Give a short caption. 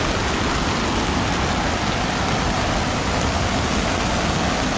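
Floodwater rushing over and along a paved road and cutting away its edge, a steady loud rush of water.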